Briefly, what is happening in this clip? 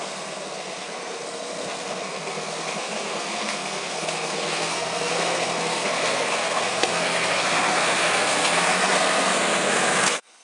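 Toyota Hilux engine running at a steady low pitch as the truck wades through a creek crossing, with water rushing and sloshing around it. The sound grows steadily louder as the truck comes closer.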